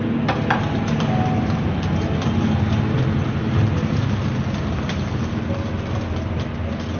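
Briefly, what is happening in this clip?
Omelette frying in a nonstick pan with a steady sizzle, and a few clicks and scrapes of spatulas against the pan as the egg is folded over the pork filling.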